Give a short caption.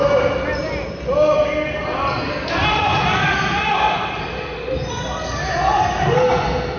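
Basketball game sound in a large gym hall: a ball bouncing on the hardwood floor, with voices calling out from players and spectators throughout, the sound echoing in the hall.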